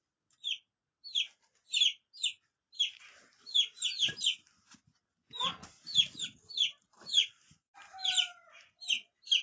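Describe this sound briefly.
Chicks peeping.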